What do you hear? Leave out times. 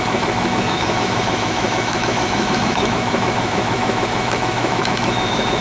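Old Style waterfall motion sign running, its small drive motor and mechanism giving a steady hum with a few faint ticks scattered through.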